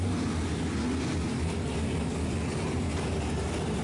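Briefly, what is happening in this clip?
Engine idling steadily, a constant low rumble that holds the same pitch throughout.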